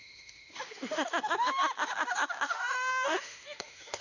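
Several people giving a 'beaver call' together: overlapping voices imitating an animal with high cries that rise and fall in pitch, starting about a second in and breaking off just before the end.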